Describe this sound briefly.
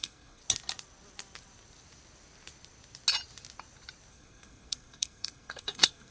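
Rice cooking in a steel pot on a gas canister stove.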